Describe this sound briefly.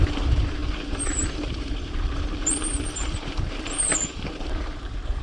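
Mountain bike rolling downhill over a rough dirt and gravel track: tyres crunching, frame and parts rattling and thumping over bumps, with a few short high squeals from the brakes.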